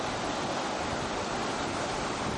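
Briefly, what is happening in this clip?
Whitewater rapids rushing, a loud, steady, even noise of churning river water with no pauses or breaks.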